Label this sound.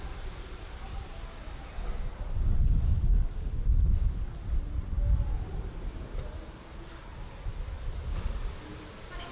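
wind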